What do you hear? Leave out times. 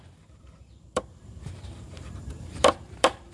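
Sharp strikes of a tool on wood, coming in irregular runs of quick blows with pauses between.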